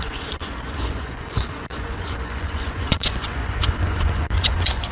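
Soft chewing and mouth noises from eating baked shellfish. A sharp click comes a little past three seconds, and a few more near the end, as half shells knock together on the plate.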